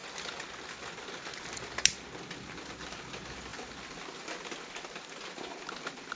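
A lighter flicked once about one and a half seconds in, a single sharp click followed by a faint rush of flame, to shrink heat-shrink tubing over a wire joint. Low crackling noise runs underneath.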